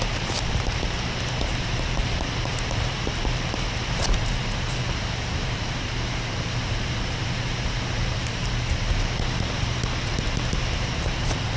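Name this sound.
stylus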